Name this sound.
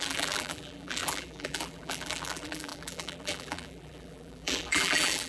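plastic bag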